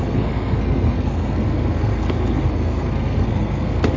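Steady low rumble throughout, with a few faint knocks and one sharp click about four seconds in as a plastic scoop knocks against a plastic bucket while scooping out thick paste.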